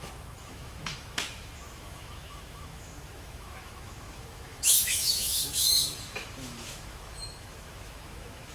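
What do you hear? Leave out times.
Short, high-pitched animal chirps over a steady low outdoor rumble.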